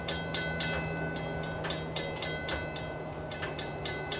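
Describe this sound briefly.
Mechanical railroad crossing bell ringing rapidly, its strikes growing uneven as it sticks in the 17-degree cold, over the steady hum of the crossing gate mechanism lowering the arm.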